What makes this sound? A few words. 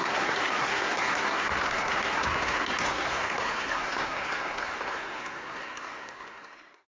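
applause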